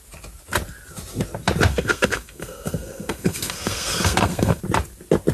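Skoda Superb II hood release handle being yanked hard against a binding cable: a rapid run of plastic clicks, knocks and scrapes, denser and louder toward the end. The clicking fits the handle's plastic teeth skipping and stripping.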